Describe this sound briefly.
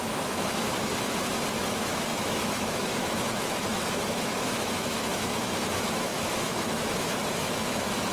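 Small mountain waterfall pouring into a shallow rocky pool: a steady, unbroken rush and splash of falling water.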